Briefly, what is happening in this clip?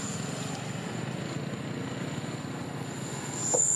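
Steady high-pitched insect buzz over a low rumbling background.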